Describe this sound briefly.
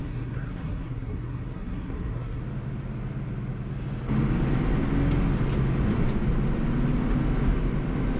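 New Holland TD75 tractor's diesel engine running steadily, heard from inside the cab.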